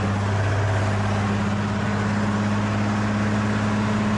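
Diesel truck engine running at a steady raised fast idle, warming up just after a cold start at −22°F.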